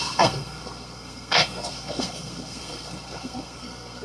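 Two sharp knocks about a second apart, the second louder, as plastic bottles and a plastic jug are set down on a stovetop, followed by a few faint clatters.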